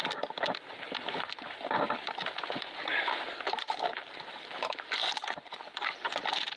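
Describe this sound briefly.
Footsteps pushing through forest undergrowth, with twigs and dry branches crackling and snapping in a string of sharp clicks, and foliage rustling and brushing past the microphone.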